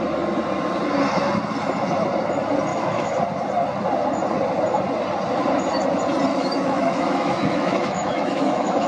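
Komatsu crawler bulldozer working as it pushes dirt: its diesel engine runs steadily under the clatter of its steel tracks, with a few short high squeaks.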